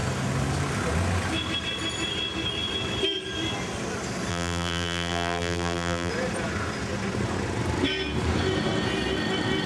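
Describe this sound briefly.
Town traffic heard from a moving car.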